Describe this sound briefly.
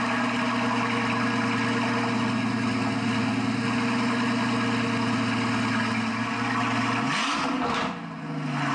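Mercedes-AMG S65's twin-turbo V12 on a catless exhaust with its valves open, running at a steady fast idle on a cold start.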